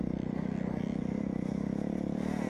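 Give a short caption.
2008 Kawasaki 250 dirt bike engine revving up and down as it is ridden hard around a motocross track, the pitch rising and falling with throttle and gear changes.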